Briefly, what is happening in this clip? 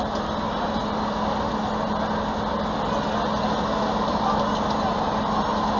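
Class 33 diesel locomotive's Sulzer eight-cylinder engine running as the loco moves slowly, a steady drone with a held hum, growing gradually louder as it draws closer.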